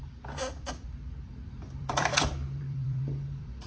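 An electric cupping massager being handled and pressed into the moulded plastic tray of its box, giving a few short plastic scrapes and clicks, with a cluster of them around two seconds in, over a steady low hum.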